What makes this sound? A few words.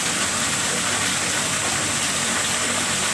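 running water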